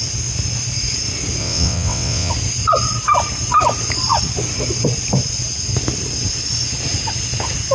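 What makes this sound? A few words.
puppy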